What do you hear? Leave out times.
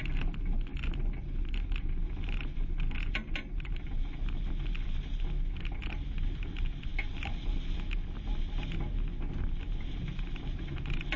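Suzuki Grand Vitara 4x4 driving along a rough gravel track: a steady low rumble of engine and tyres, with constant crackling and knocking of stones under the tyres.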